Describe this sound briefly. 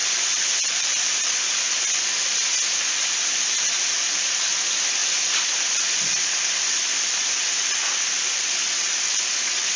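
Chicken pieces frying in oil in a skillet: a steady, even sizzle, with a few light clicks as metal tongs turn the pieces.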